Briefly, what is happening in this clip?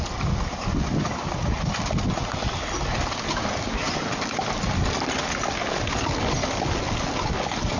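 Hooves of a train of horses and horse-drawn wagons clip-clopping on a dirt track, a steady patter of hoofbeats drawing closer.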